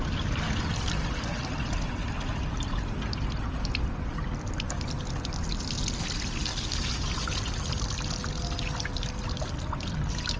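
Water poured from a plastic bucket over a small mud-filled metal safe, splashing and trickling off it onto the pavement; the pouring is strongest in the middle stretch.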